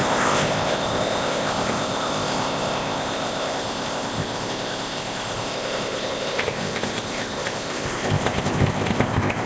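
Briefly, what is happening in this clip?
H0-scale model trains running on a layout: a steady rolling rumble of the wheels on the track, with motor noise and a little clatter.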